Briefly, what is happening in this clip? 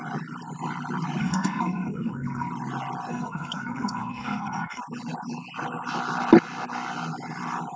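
Muffled, uneven background noise.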